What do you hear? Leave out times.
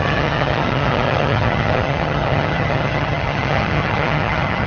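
Boeing 737 BBJ's jet engines running at low power, a steady loud rumble with a low hum.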